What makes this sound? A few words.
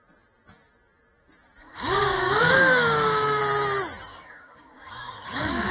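drone motors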